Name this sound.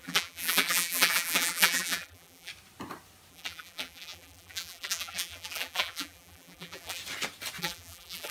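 pen on paper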